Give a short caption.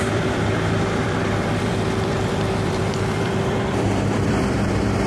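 Flatbed tow truck's engine running steadily with a low hum while the car is winched up the tilted bed.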